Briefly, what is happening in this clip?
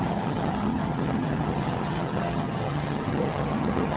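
Light aircraft piston engine and propeller of a newly built Van's RV running steadily during its first engine run, the engine speed shifting slightly a few times.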